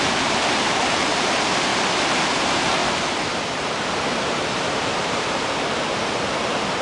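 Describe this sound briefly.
Steady rush of water from the Iguazú Falls, heard close to the falling water.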